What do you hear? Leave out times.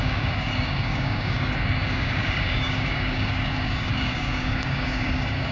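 Krone Big X forage harvester chopping maize, with tractors running alongside: a continuous, steady engine drone with a thin high whine above it.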